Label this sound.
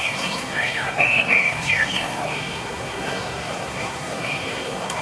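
bird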